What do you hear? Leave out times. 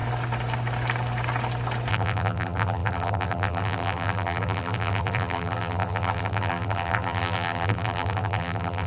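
Spicy mackerel-and-radish stew boiling hard in a stainless steel pot.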